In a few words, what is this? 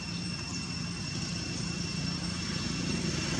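engine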